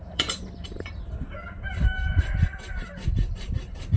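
A rooster crows once, a long call starting about one and a half seconds in, after a sharp click near the start. Rhythmic scraping strokes and low thumps run underneath.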